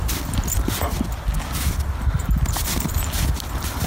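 A husky gnawing on a chew held between its front paws: faint, irregular clicks and crunches of teeth working the chew.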